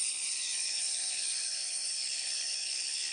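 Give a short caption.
Homemade mini grinder, a small 9-volt battery-powered DC motor with a tiny cutting disc, running steadily at speed as the disc grinds into steel nails with a hissing cut.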